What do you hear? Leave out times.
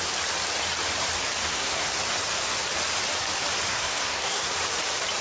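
Heavy rain falling, a steady dense hiss flecked with the taps of individual drops.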